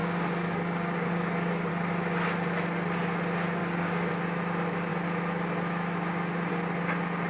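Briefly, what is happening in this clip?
FRIAC microwave oven running, a steady low hum with fan noise, as it heats a bag of microwave popcorn. A few faint ticks come now and then.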